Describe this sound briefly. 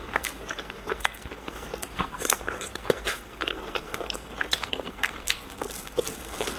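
Close-miked eating: a mouthful of boiled egg and biryani being bitten and chewed.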